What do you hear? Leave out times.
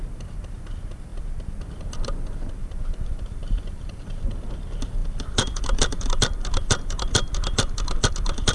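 Sharp clicks and rattles of paintball play.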